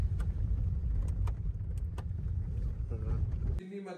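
Steady low rumble of a car being driven, heard from inside the cabin, with scattered light clicks and knocks. It cuts off abruptly near the end.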